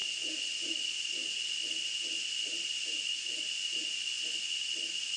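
A steady, high-pitched insect drone, most likely cicadas, with a fainter rhythmic series of low grunts, about two to three a second, from a mantled howler monkey.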